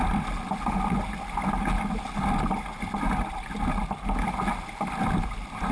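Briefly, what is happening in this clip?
Double-bladed paddle strokes splashing in rhythm beside a plastic sit-on-top kayak, over a steady rush of water along the hull.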